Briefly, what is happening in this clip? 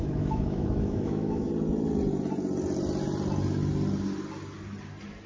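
A motor vehicle drives past on a wet street.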